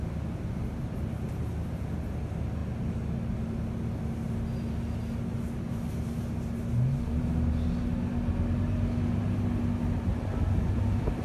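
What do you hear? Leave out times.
Interior sound of a Scania K230UB city bus on the move: its nine-litre five-cylinder diesel engine runs steadily under road and tyre noise inside the passenger cabin. The engine note steps in pitch a few times.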